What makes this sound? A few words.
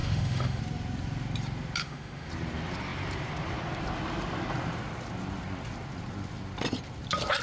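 mortar and pestle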